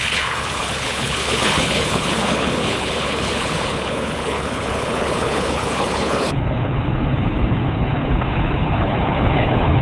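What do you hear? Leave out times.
Jeep Wrangler JK driving through a muddy pond: engine running under a heavy wash of splashing water and wind noise.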